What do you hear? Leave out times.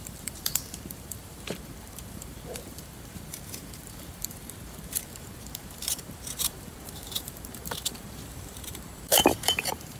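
Small kitchen knife peeling and slicing a fresh root by hand.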